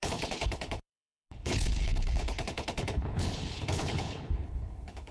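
Automatic gunfire: a short rapid burst, then a longer burst from about a second in that slowly dies away over the last few seconds.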